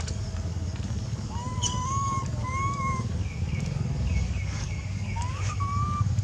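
Baby macaque crying: three drawn-out, wavering cries, with a run of short, higher falling squeaks between them and a steady low hum underneath.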